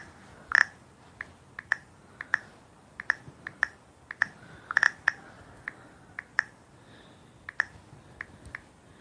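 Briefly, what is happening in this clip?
Key-press clicks of a smartphone's on-screen keyboard as a message is typed. They come as short, irregular runs of clicks, all alike, with brief pauses between them.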